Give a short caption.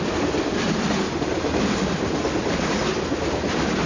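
Freight train of tank cars and covered hoppers rolling past close by: a steady rumble with a regular clickety-clack of wheels over rail joints.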